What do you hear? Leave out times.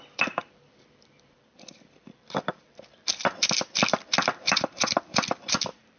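Stone roller of an ammikkal grinding stone knocking down on field crabs on the stone slab, lightly crushing the crab pieces and claws for crab rasam.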